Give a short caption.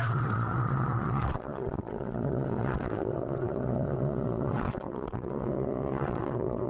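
Dishwasher wash pump running with a steady low hum while spray jets pelt water against the rack and the waterproof camera housing inside the tub.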